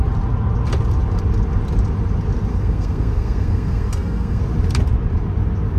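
Steady low rumble of a car driving, with a few faint clicks.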